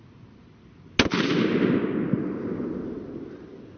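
A single rifle shot from a 7mm PRC bolt-action rifle fitted with a three-port muzzle brake, about a second in, followed by a long rolling echo that fades away over about two and a half seconds.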